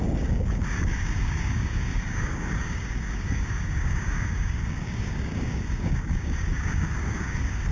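Wind buffeting the microphone of a skier's head-mounted action camera while skiing downhill: a steady, loud low rumble, with the hiss of skis sliding over groomed snow.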